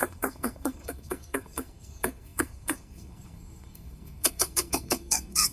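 Javan myna calling a rapid series of sharp chip-like clicks, about four a second. After a short pause comes a faster run of chips ending in brief wavering, warbled whistles.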